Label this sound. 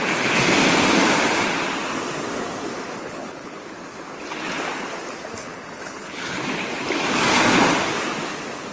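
surf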